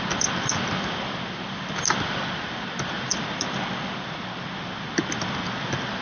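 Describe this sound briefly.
Computer keyboard being typed on.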